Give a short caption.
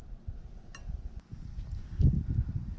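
Hand work on a Mercedes W123 front wheel hub.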